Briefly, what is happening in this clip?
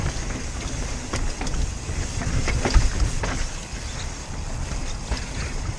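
Wind rushing over a helmet-mounted camera microphone as a Rocky Mountain Slayer full-suspension mountain bike rolls downhill over rock, with a steady rumble from the tyres and sharp knocks and rattles over the bigger rocks.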